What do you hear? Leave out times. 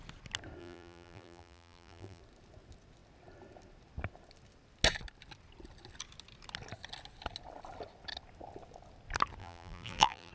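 Water sloshing and gurgling as a swimmer moves at and under the surface, coming in irregular bursts with quieter stretches between.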